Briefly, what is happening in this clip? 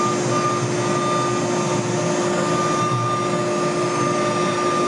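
Camaster Stinger CNC router's spindle running steadily with a constant whine as its bit carves cherry, over the even rush of dust collection at the dust shoe.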